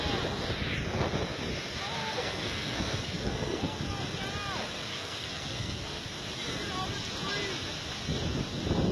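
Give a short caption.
Tornado wind rushing loudly and steadily, buffeting the microphone, with faint short squeals scattered through it.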